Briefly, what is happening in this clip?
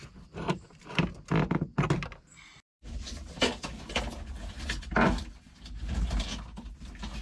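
Hand-tool work on metal boat parts: rapid runs of clicks, knocks and clanks.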